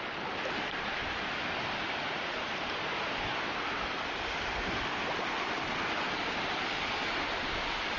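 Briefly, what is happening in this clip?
Steady wash of shallow surf and sloshing sea water around a wader.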